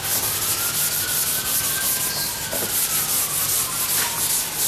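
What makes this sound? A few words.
sandpaper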